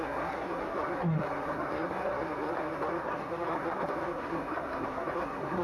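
Steady machine hum with a few held tones, with one brief, louder low-pitched sound about a second in.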